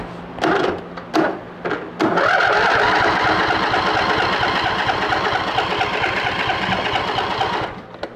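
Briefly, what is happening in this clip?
Electric starter cranking a riding mower's Briggs & Stratton twin-cylinder engine: a click, two brief spins.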